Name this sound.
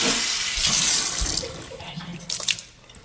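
water tap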